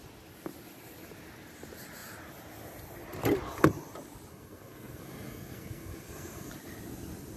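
Minivan sliding side door being opened: a sharp latch clack about three and a half seconds in, then the door rolling back along its track with a steady noise that slowly swells.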